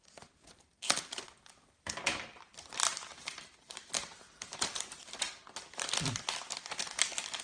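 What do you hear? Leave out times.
Plastic packaging bag crinkling and rustling as it is opened and handled.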